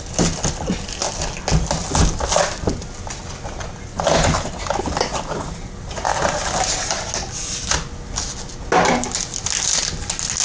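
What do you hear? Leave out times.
Plastic wrapping crinkling and tearing as gloved hands open a Panini Prizm football blaster box and its card packs, with scattered sharp clicks and snaps.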